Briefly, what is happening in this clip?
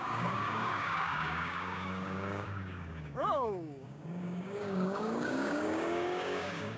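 Two drift cars, a Ford Mustang and a Nissan 240SX, sliding in tandem: the engines rev up and down repeatedly and the tires squeal.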